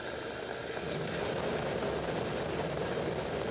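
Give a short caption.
Douglas DC-7's four Wright R-3350 radial piston engines and propellers droning steadily, heard from inside the cockpit.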